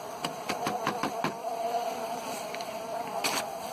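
Honeybees buzzing steadily around an open hive, with a quick run of four or five sharp taps about a second in.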